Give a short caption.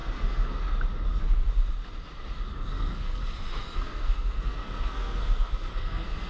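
Wind rumbling and buffeting on a board-mounted camera's microphone over water sloshing and splashing against a surfboard on the sea.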